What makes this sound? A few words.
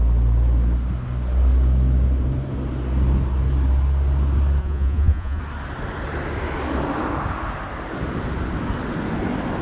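car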